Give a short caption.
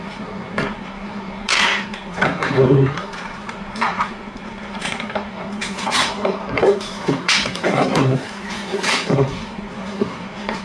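Plastic switch-box enclosure parts handled and fitted together by hand on a wooden desk: irregular clicks, knocks and short scrapes. A steady low hum runs underneath.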